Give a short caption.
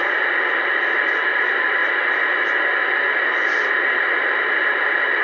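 Uniden Bearcat 980SSB CB radio receiving on AM channel 28 with no one talking, its speaker giving out a steady, even hiss of static (band noise).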